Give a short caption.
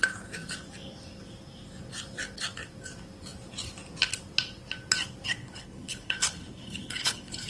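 White plastic fork stirring a thick paste of chickpea flour and rose water in a ceramic bowl: irregular light clicks and scrapes of the fork against the bowl, coming in quick runs.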